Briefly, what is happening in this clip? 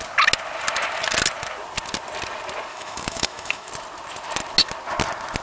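Scattered clicks, taps and short scrapes of a screwdriver and hands working loose the plastic belly-pan trim of a Suzuki GSR 750.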